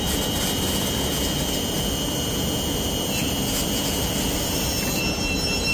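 Thameslink Class 700 electric train at the platform: a steady low rumble with a faint, steady high whine over it.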